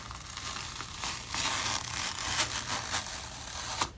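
An adhesive silkscreen transfer being peeled slowly and evenly off a placemat after inking, giving a continuous, even peeling noise that swells a little in the middle.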